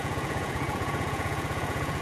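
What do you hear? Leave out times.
An engine running steadily at idle.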